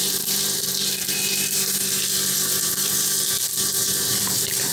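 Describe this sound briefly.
Butter sizzling on a tawa griddle as pav buns toast in it, a steady crackling hiss.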